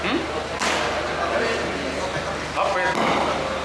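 Two sharp clicks about two and a half seconds apart, the second the louder, over a low steady hum from the stage amplification, with faint murmured voices.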